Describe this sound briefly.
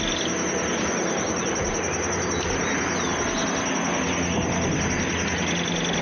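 Outdoor ambience: a steady high-pitched insect buzz.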